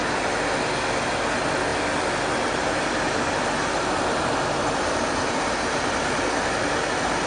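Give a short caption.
Francis turbine test rig running under load from its brake drum: a loud, steady noise of water rushing through the turbine together with its machinery, with no distinct tones or knocks.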